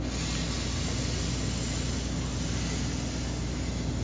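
A long, slow breath hissing close to the microphone, lasting about four seconds and fading gradually toward the end.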